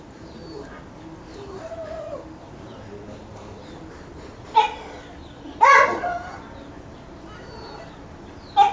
Different perspectives: II A - Torre D'arese, Italy - life in the village - II - perspective A
a hen with her kids in the grass. A small dog close by has learnt to act, behave and to bark in a similar way to all the other chickens